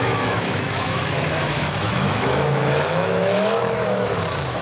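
Demolition-derby pickup trucks' engines running and revving loudly, several at once, over a dense noisy din; one engine's pitch climbs and falls back about two and a half to three and a half seconds in.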